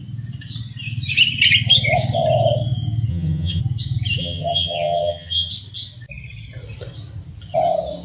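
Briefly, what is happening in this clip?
Ambient insects trilling in a steady rapid pulse.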